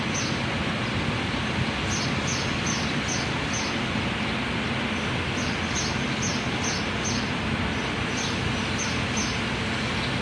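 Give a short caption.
Steady outdoor rumble of city and rail-yard noise.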